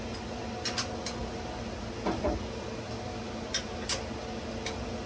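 Light metallic clicks and clinks of a steel wedge fixture vise and a hand tool being handled: three quick ticks, a duller scraping clunk in the middle, then three more ticks. A steady hum runs underneath.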